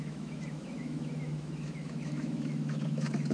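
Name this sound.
motor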